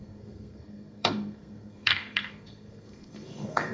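A snooker cue tip strikes the cue ball about a second in. About a second later comes a quick cluster of sharp clicks as the cue ball hits the red pack and the balls knock into each other, with one more click near the end. The audience murmur starts to rise just as the last click sounds.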